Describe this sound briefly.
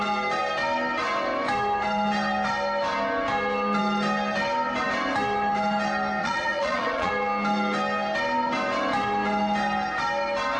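A ring of six church bells, tenor 9 cwt in A♭, rung full-circle in changes, heard close up in the bell chamber. There is an unbroken stream of strikes.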